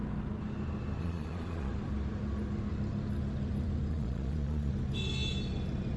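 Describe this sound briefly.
Steady motor-scooter ride noise with wind rumble on the microphone.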